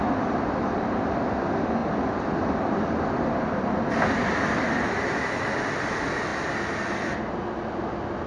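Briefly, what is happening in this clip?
Biesse Rover A 5-axis CNC router machining a wooden workpiece, running with a steady mechanical noise.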